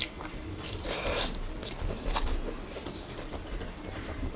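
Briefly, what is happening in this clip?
Close-miked eating sounds: fingers squishing and mixing basmati rice with curry on a plate, with chewing and small clicks and smacks.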